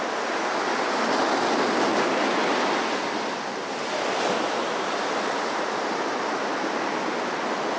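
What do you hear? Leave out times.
Small ocean waves breaking and washing up a sandy beach.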